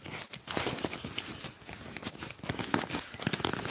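Handling noise from the recording phone on its stand being tightened and adjusted: scattered clicks, rubs and knocks on the microphone, with a sharper knock near the end.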